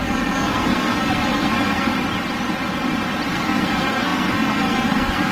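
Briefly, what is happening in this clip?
Open-air meadow ambience: a steady low hush, with a few faint, brief high bird chirps scattered through it.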